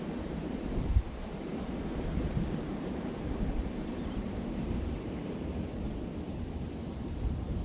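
Wind buffeting an outdoor microphone: a steady low rumble. A faint, fast, even ticking sounds high in the background.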